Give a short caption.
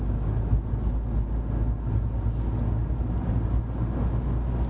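Car driving along, a steady low engine and road-noise rumble whose pitch shifts a few times.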